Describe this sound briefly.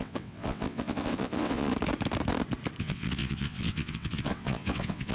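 Fireworks going off close by: a continuous rapid crackle of pops and bangs.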